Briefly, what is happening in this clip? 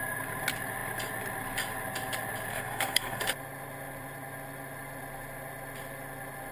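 A tank engine running steadily.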